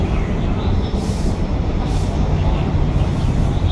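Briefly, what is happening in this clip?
Steady low rumble of outdoor background noise, with a few faint bird chirps over it.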